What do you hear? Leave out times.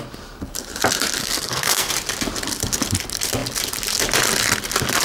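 Packaging being unpacked by hand: crinkling and rustling as the contents of a small cardboard box are lifted out and unwrapped.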